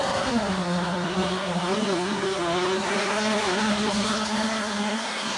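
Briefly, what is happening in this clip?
Loud Toyota K-series four-cylinder engine of a Thai longtail racing boat running at full throttle.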